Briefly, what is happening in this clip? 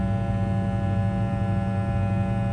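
Jet airliner's rear-mounted turbofan engines during the climb, heard inside the cabin as a steady loud drone with a deep hum and several steady whining tones.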